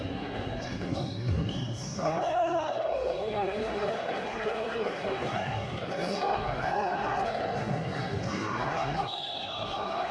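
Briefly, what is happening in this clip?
Live basketball game sound on a hardwood gym court: sneakers squeaking in repeated rising and falling squeals, the ball bouncing, and voices from players and the crowd.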